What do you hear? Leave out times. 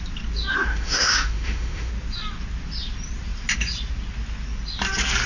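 Short spritzes from a hand trigger spray bottle.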